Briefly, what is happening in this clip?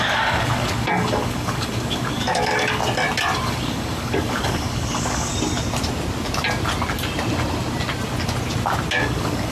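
Hand wrench clinking and ticking against a car's exhaust pipe and muffler clamp as bolts are worked from underneath: scattered, irregular metal clicks.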